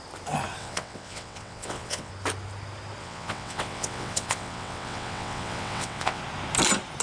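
Scattered clicks and light knocks of the hood being unlatched and handled on a 1997 Yamaha Superjet stand-up jet ski, with a louder clatter near the end, over a steady low hum.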